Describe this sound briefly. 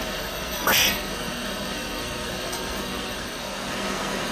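Steady fan-like hiss of a hot-air rework station blowing, over a low steady hum.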